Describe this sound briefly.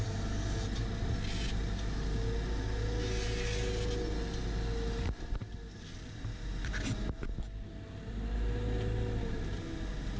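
Cat 914G wheel loader's diesel engine running, heard from inside the cab, its pitch rising and falling several times as the loader drives with a bucket of snow and lifts its arms.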